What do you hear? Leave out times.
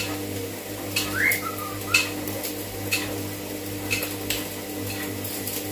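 Cockatiel whistling a few soft short notes.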